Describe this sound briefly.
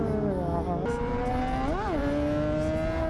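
A superbike's inline-four engine running at high revs.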